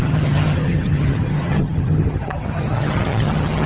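Wind buffeting the microphone, a low rumbling rush that eases a little after halfway, with a single thump just before it eases.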